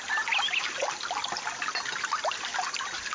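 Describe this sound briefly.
Water trickling steadily, with birds chirping in short trills now and then and scattered knocks of bamboo poles being handled and set down.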